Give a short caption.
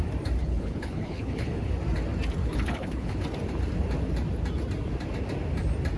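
Busy city street ambience: a steady low rumble of traffic with the chatter of passers-by and scattered short clicks.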